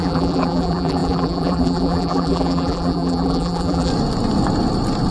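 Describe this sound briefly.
Steady hiss of food cooking.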